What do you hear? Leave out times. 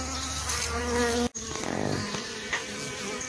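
Honey bees and carpenter bees buzzing in flight at close range.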